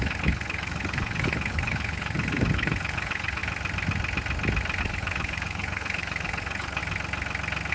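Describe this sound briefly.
Massey Ferguson 1020 compact tractor's diesel engine running steadily as it powers a Hakki Pilke firewood processor.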